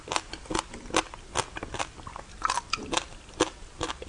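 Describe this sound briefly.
Frozen shaved ice set with passion fruit pulp and seeds being bitten and chewed close to a clip-on microphone: a dense, continuous run of sharp crunching cracks.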